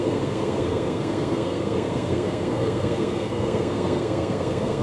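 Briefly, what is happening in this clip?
Hotpoint Ultima S-Line tumble dryer running: a steady hum of its motor and fan as the drum turns, with no knocks or changes.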